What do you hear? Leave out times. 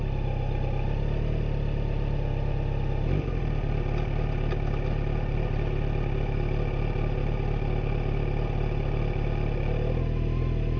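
Kawasaki Z900RS inline-four through a full-system exhaust, heard from the rider's seat at low city speed.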